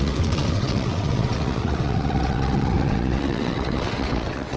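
Hero Splendor motorcycle's single-cylinder four-stroke engine running steadily while the bike is ridden, mixed with a heavy, irregular wind rumble on the microphone.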